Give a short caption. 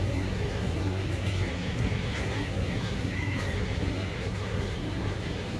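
Freight train's tank cars and covered hoppers rolling past, with the steady rumble of steel wheels on rail.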